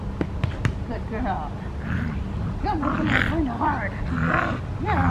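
Rottweiler puppy growling and vocalizing in rough play: a string of short rising-and-falling calls and rough, noisy growls, louder and more frequent in the second half.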